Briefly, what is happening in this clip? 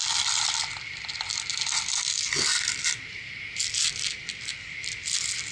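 Small plastic rhinestones and crumbly topping being shaken out of containers onto slime: rattling bursts and scattered sharp clicks as the pieces hit the slime and the card beneath it.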